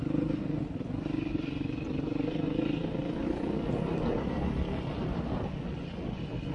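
Beta 390 RR-S dual-sport motorcycle's single-cylinder four-stroke engine running under way at fairly steady revs, easing off briefly about two-thirds of the way through.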